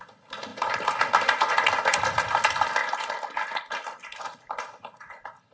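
Applause from a small audience and panel: dense hand clapping that starts about half a second in, is loudest early on its course, and thins out near the end.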